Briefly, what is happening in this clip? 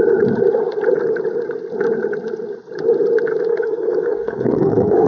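Muffled water noise picked up by a camera under water while snorkeling.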